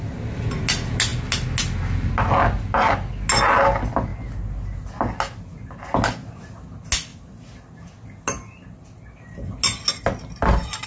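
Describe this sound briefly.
Kitchen utensils and dishes clinking and knocking in a string of short, irregular clatters.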